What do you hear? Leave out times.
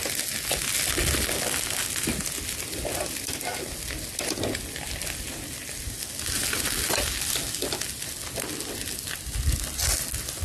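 Lenok fish on metal skewers sizzling over hot charcoal in a mangal: a faint steady hiss broken by several sharp crackles and pops from the coals and dripping fat.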